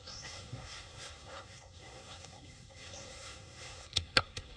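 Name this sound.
knife chopping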